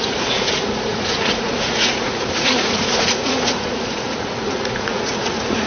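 Honeybees of an opened nuc colony buzzing steadily, with scattered light clicks and taps through the buzz.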